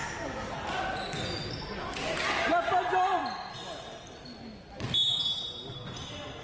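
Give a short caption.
Basketball game in a large indoor hall: the ball bouncing on the wooden court, and players' voices calling out and echoing through the hall.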